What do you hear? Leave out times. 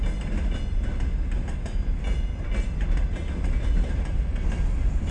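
Freight train of tank wagons rolling past close by.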